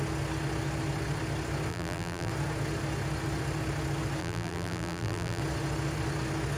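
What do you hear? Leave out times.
The diesel engine of the KiHa 3710 railcar idles steadily at the platform with a low hum.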